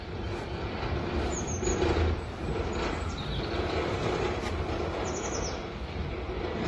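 Small birds giving short, high chirps now and then over a steady low background hum.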